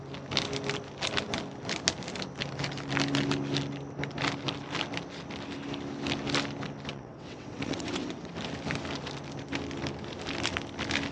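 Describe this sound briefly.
Plastic packaging and paper crinkling and rustling in irregular bursts as they are handled and unfolded, over a low steady hum.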